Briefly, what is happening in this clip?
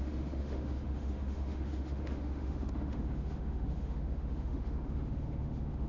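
Fishing boat's engine running steadily, a low even drone.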